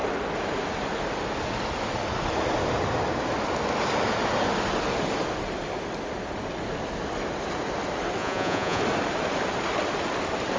In the beach, Sound of the waves
Zoom H6 MS+ Rode NT4
Yilan County, Taiwan, 26 July, 15:34